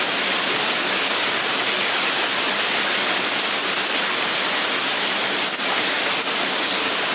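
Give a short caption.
Steady rain: an even hiss, strongest in the high range.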